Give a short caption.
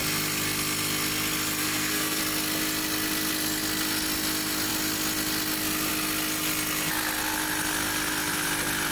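A steady machine hum with an even hiss, unchanging throughout, with a few faint clicks.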